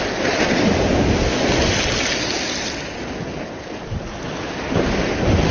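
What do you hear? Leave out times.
Sea waves surging and breaking against an icy embankment wall, the wash swelling and falling again and again, with wind buffeting the microphone.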